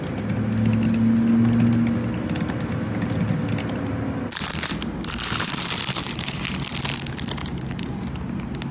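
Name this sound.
packaging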